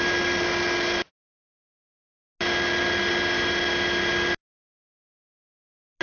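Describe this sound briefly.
Cabin noise of a UH-60 Black Hawk helicopter in flight: the twin turboshaft engines, transmission and rotor make a loud, steady drone with several steady whining tones.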